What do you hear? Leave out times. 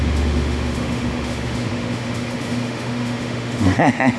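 Steady low hum of a running machine.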